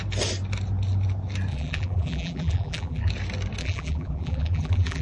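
A steady low hum with a few faint clicks and rustles, like small objects or paper being handled.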